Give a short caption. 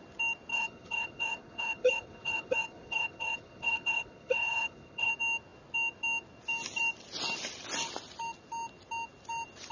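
Metal detector giving a target signal.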